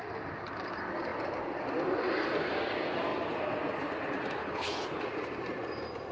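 Model freight train running past on its track, a steady rolling noise that grows louder about two seconds in as the cars pass close.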